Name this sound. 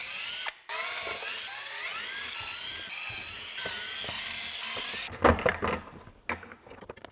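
drill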